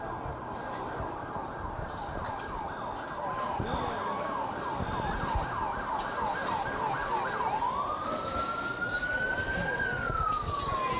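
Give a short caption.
Emergency vehicle siren over street commotion.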